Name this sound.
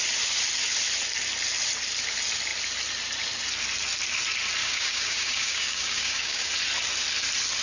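frying steak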